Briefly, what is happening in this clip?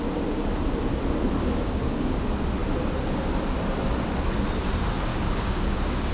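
Steady low rumble and rush of wind on the open deck of a cruise ship under way at sea.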